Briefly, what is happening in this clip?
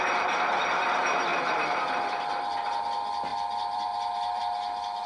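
South Bend 14-1/2" lathe running under power, its back-end gear train noisy with a steady whine and rattle, which the owner thinks needs a little grease.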